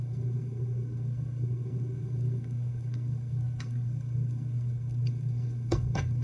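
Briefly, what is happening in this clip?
Small plastic parts and screws clicking and clacking against the plastic waffle plate and the table as they are handled: a few faint clicks.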